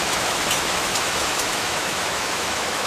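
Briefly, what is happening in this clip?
Steady rain falling on leaves, with scattered individual drops ticking.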